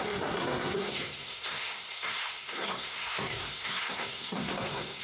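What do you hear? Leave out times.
Shredded-potato pancake frying in oil in a nonstick pan.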